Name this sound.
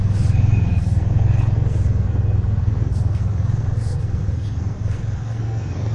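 snowmobile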